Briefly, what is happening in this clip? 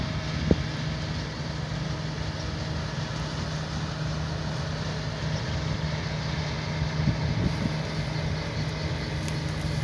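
Claas Dominator 88 combine harvester running steadily while harvesting, a constant engine hum.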